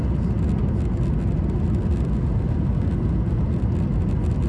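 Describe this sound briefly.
Boeing 737-800 cabin noise: a steady low rumble of airflow and its CFM56-7B engines heard from inside the cabin, holding level without any change in thrust.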